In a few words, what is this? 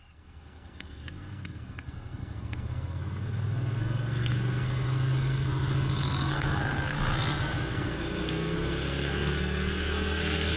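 motorcycle engine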